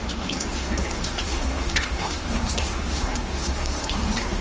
recorder held in a massive metal pitcher used for collecting rain water. it resonates beautifully when rain drops hit the surface of the water. (roland r-07)
22 September 2018, 14:45